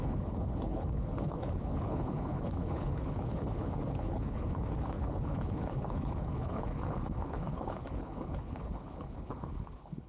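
A car driving, its tyre and road noise a steady low rumble dotted with many small clicks and knocks, fading out near the end.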